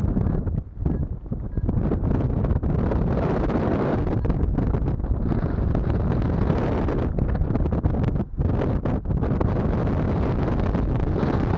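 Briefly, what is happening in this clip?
Airflow buffeting the microphone of a camera on a tandem paraglider in flight: a loud, steady rush of wind with a few brief dips.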